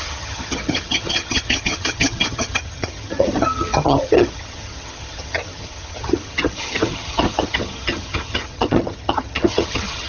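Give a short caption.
Squid and kangkong stir-frying in an aluminium wok: a soft sizzle and hiss with short clicks and scrapes.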